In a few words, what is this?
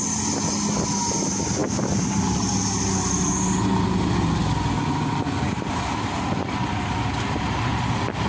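truck traffic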